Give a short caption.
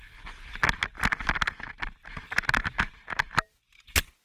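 Snow, branches and twigs scraping and cracking against a rider and the camera while pushing through a tight tree run, growing louder and denser with many sharp snaps.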